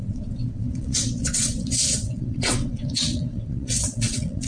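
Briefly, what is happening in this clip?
Close-up eating sounds: a metal spoon clicking and scraping in a plastic rice container, fingers picking apart a vinegar-stewed tuna head, and chewing.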